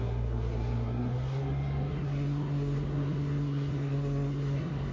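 Jet ski engine running steadily at speed, its pitch rising a little about one and a half seconds in as the throttle opens, over the rush of water.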